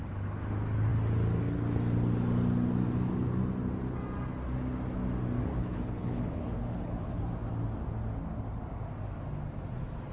East Elmhurst, Queens, NY, USA - Sitting Underneath The LaGuardia Airport Welcome Sign
Traffic intersection at the entrance to LaGuardia Airport
3 March 2017, 14:30